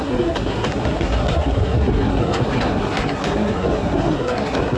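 Railway carriage running along the line, a steady low rumble under irregular clicks from the wheels over the track, heard close from a carriage window of a steam-hauled train.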